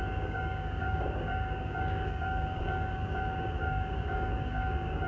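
Electric-bell level crossing alarm ringing faintly: a steady two-pitch ringing tone that pulses about twice a second, over a low rumble.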